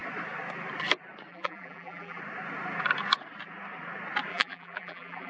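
Muddy floodwater rushing and splashing as monkeys wade and play in it, with a few sharp splashes. The sound drops away abruptly twice and then builds again.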